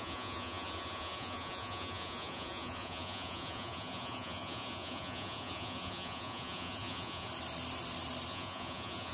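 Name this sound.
fogger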